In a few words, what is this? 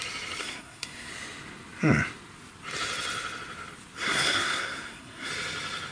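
breathing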